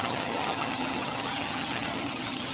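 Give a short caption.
Drag race cars' engines idling loudly as the cars roll slowly through the pits.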